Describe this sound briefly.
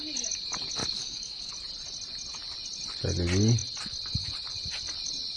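Crickets chirping steadily.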